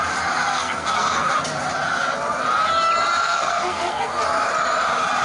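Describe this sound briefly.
A large flock of caged laying hens clucking, many calls overlapping in a steady chorus.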